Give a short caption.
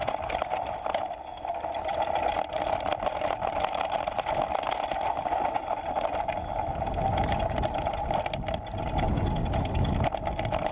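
Off-road motorcycle engine running steadily while riding a rocky dirt trail, with rumble and knocks from the tyres and suspension over stones.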